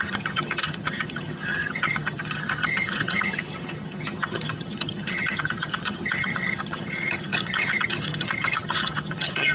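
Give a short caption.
Raccoons eating from metal pots: an irregular run of small clicks and crunches from chewing and from teeth and claws knocking on the metal, over a steady low hum.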